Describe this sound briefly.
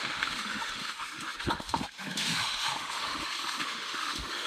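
Water poured slowly from a bucket into a pipe, a steady rush of water.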